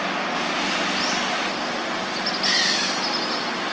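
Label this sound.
ambience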